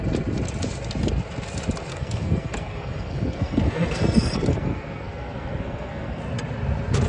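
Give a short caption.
Street traffic: vehicle engines running and passing in a steady low rumble.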